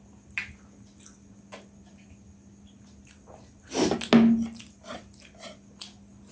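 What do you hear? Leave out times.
Eating sounds at a table: small clicks and smacks of chewing and chopsticks on a plate.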